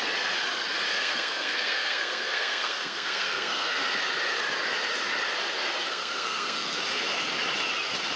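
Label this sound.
freight train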